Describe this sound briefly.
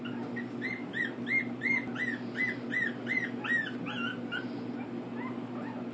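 Young pug puppies whimpering in short, high squeaks.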